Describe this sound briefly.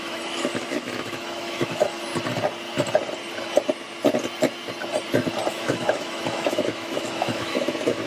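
Electric hand mixer running steadily, its motor giving an even hum while the metal beaters clatter and tick against the stainless steel bowl as they beat a thick butter, sugar and egg batter.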